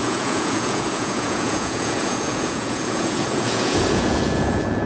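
Tour helicopter's turbine engine and main rotor running on the ground: a steady rush with a faint high whine. The low end grows heavier about four seconds in.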